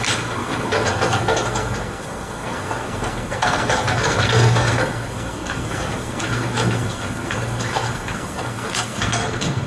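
Blackboard eraser rubbing chalk off a blackboard in repeated uneven strokes, with a couple of sharp knocks near the end, over a low steady hum.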